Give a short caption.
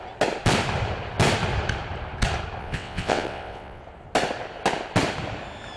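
Aerial firework shells launching and bursting in quick succession.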